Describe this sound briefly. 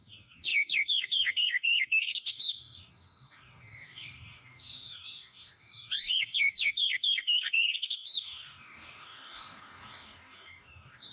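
Caged oriental magpie-robin singing.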